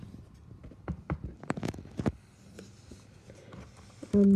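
Scattered sharp clicks and taps of a computer keyboard and mouse being worked, then near the end a short steady hum-like tone lasting about half a second, the loudest sound.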